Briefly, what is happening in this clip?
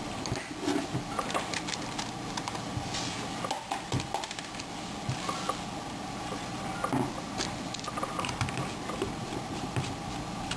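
Irregular light clicks and taps as a Creative Zen Vision W media player and a small Phillips screwdriver are handled on a wooden table.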